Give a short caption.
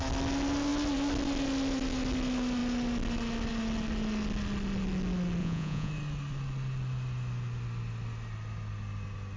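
Yamaha YZF-R6 (RJ15) 600 cc inline-four engine from the rider's seat.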